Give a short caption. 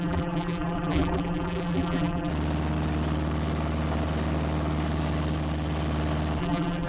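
Piper L-21 Super Cub's piston engine and propeller running steadily at one unchanging pitch, heard inside the cockpit during the climb-out after takeoff.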